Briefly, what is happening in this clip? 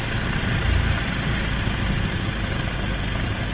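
Cessna 172P's four-cylinder Lycoming engine and propeller running at low taxi power, heard from inside the cockpit as a steady drone.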